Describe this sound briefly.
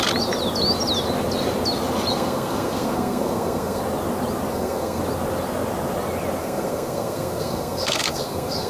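Steady distant rumble of an Airbus A400M Atlas's four turboprops.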